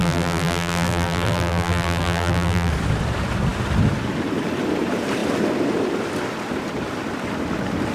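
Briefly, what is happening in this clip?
Speedboat engine running with a steady low hum under wind and water rushing past.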